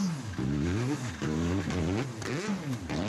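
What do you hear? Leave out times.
Rally car engine at full throttle, climbing and holding high revs.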